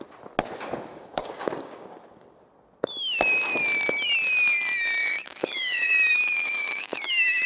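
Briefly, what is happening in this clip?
Brothers Pyrotechnics Copper Devils 200-gram firework cake firing its shots.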